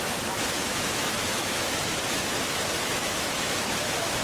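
Several waterfalls pouring over rock into a pool: a steady, even rush of falling water.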